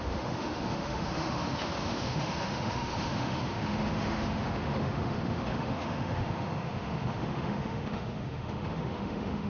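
Diesel semi-truck engine running as the rig pulls a loaded lowboy trailer away, growing fainter near the end.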